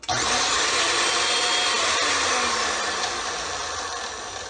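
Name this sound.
blender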